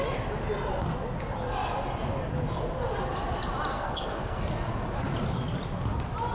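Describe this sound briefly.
Indoor volleyball rally in a large hall.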